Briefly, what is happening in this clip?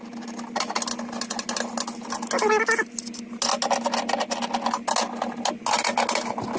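Hand-tool work on a blower motor's metal mounting arms: irregular metal clicks, taps and scrapes.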